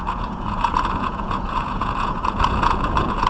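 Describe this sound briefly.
Bicycle rolling over brick paving, with constant rapid rattling and clicking from the bike and its mounted camera jolting over the bumps, over steady rolling noise.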